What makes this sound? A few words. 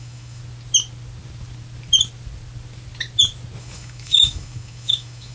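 monkey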